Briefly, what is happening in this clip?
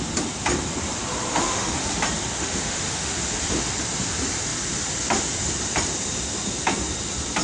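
ScotRail Class 314 electric multiple unit passing slowly along the platform.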